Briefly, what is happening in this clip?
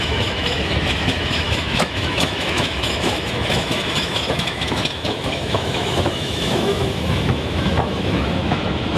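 LMS Jubilee Class three-cylinder 4-6-0 steam locomotive 45596 Bahamas and its coaches running into a station platform: a steady rumble that grows louder.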